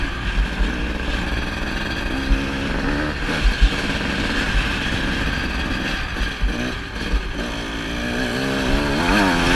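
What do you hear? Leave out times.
Dirt bike engine running under load, its pitch rising and falling repeatedly as the throttle is opened and eased off.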